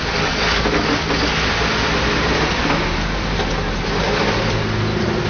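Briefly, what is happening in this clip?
Road traffic running past: a steady low rumble of car and bus engines, with a few faint knocks.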